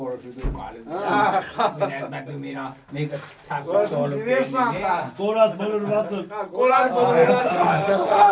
Vank, Arménie - To the monastery
After a terrible storm, some farmers took a car and went here, at the monastery. The old church is on the top of a volcano. They prayed during 10 minutes. Some other people are here. Nobody knows nobody, but everybody discuss. They opened a vodka bottle and give food each others.